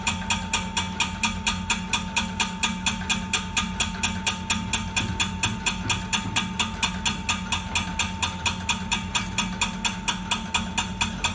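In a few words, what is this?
food extruder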